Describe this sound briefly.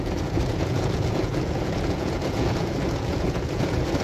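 Heavy rain falling steadily on a car's roof and windshield, heard from inside the cabin, with a low rumble of the car and traffic underneath.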